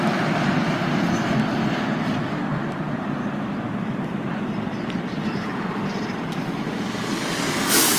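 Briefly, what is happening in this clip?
Road vehicles passing on a two-lane country road.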